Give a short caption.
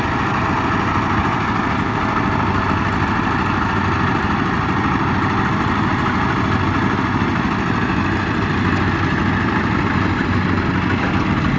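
Single-cylinder diesel engines of two-wheel power tillers running steadily as they pull trailers.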